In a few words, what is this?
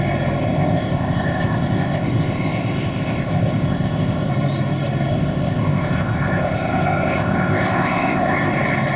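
cricket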